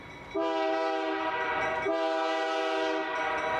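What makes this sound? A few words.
freight train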